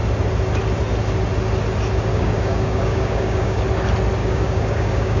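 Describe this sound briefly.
Heavy diesel earth-moving machinery running steadily: a deep, even engine drone with a constant hum, and a few faint knocks.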